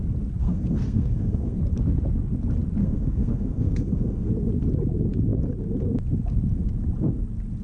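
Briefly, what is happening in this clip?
Wind buffeting a boat-mounted camera's microphone, a loud, steady low rumble.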